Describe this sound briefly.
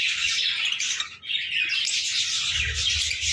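A flock of lovebirds chattering.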